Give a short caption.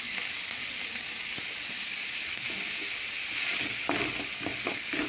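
Chopped onions sizzling in hot oil in an aluminium pot.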